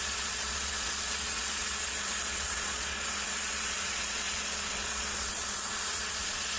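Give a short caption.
Autolock cordless airbrush spraying pink paint.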